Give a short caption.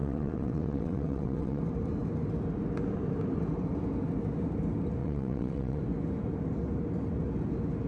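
Steady, loud jet airliner cabin noise in flight: engine and rushing-air noise, mostly low-pitched, with no change.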